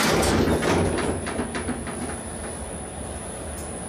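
Elevator car arriving and its doors opening: a loud clunk and rattle, then a run of lighter clicks and knocks over the next couple of seconds. A thin, high, steady whine sets in about a second in.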